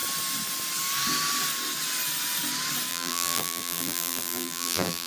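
Angle grinder with an abrasive disc running at speed against stainless steel square tubing: a steady high whine over a hiss of grinding. Near the end there is a sharp knock and the whine begins to drop as the grinder spins down.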